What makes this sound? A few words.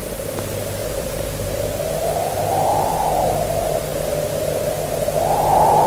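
wind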